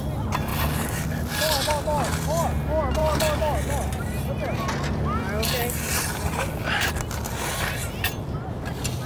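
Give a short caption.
Shovels scraping and biting into loose soil in short, irregular strokes, moving dirt back into a tree's planting hole.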